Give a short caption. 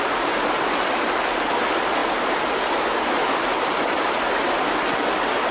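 Flowing river water rushing steadily.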